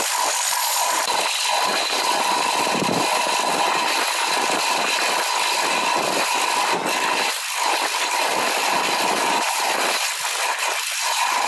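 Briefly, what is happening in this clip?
Wood lathe running with a steady whine while a hand-held turning tool cuts into the spinning blank of glued bamboo chopsticks and epoxy resin: a continuous scraping hiss with scattered ticks as shavings are thrown off.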